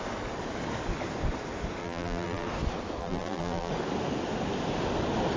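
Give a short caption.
Sea waves surging and breaking against rocks, with wind buffeting the microphone.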